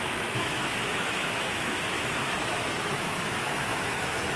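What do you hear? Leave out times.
Shallow rocky stream rushing over rock slabs in small rapids: a steady, even rush of water.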